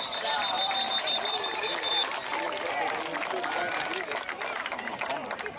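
A football whistle blown in one long, steady blast of about two seconds, stopping the play, over many players and coaches shouting and talking on the field.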